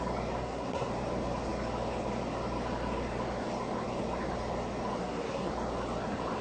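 Steady hum and hiss of running aquarium equipment, with one sharp click about half a second in.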